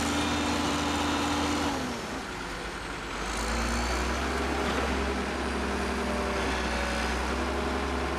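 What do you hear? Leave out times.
Diesel engine of a Hyundai Robex 1300W wheeled excavator running steadily as it loads sand, its note rising and falling a few times as the hydraulics take load.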